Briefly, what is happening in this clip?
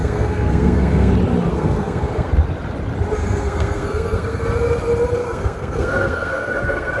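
Electric mountainboard's motors whining as it rides.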